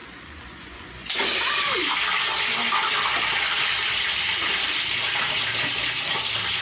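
Pork hock for crispy pata going into hot oil: a sudden burst of loud sizzling about a second in, which keeps on as a dense, spattering deep-fry sizzle, easing slightly.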